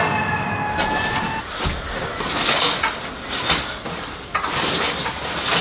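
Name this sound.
siren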